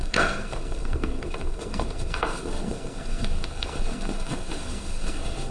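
Paper bag of flour rustling as flour is poured from it into a glass stand-mixer bowl, with scattered light taps and a soft patter.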